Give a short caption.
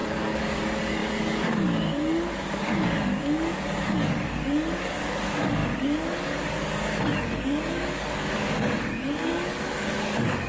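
Stiga corded electric snow thrower's motor running with a steady whine.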